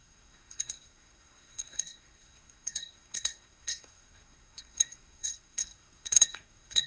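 A cat eating dry kibble from a small ceramic bowl: irregular sharp clinks as its teeth and the kibble knock the bowl, which rings briefly each time, about one or two a second, the loudest about six seconds in.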